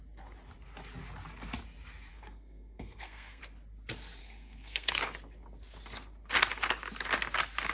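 Cardboard packaging and a paper instruction sheet being handled: rustling and crinkling in short bursts, loudest in the last couple of seconds.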